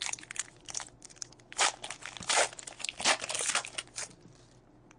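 Trading cards being handled and shuffled by hand: a rapid run of crisp snaps and rustles, loudest about two to three and a half seconds in, dying away after about four seconds.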